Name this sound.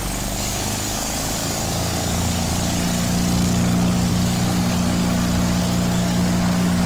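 wood chipper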